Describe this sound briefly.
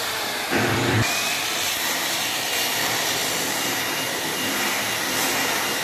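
Handheld electric polisher running steadily with a diamond polishing pad against a granite countertop edge, a steady motor whine over rushing noise.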